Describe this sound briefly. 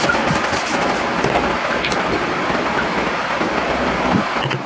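A few light taps of a plastic measuring spoon on a stainless steel pot as flour is tipped in.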